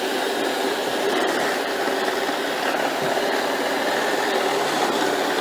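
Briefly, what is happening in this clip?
Shark AV2501AE robot vacuum running steadily as it drives across a rug, its suction fan and brushes making an even mechanical hum.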